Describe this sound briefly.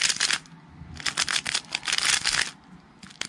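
MoYu RS3M 2020 magnetic 3x3 speedcube being turned fast through an Nb-perm algorithm.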